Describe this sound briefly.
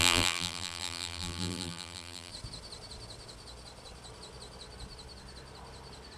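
RC model plane's motor and propeller.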